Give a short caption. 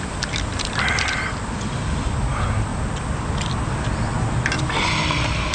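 Mussel shells and metal chopsticks and spoon clicking against a pot as people eat, over a steady low rumble.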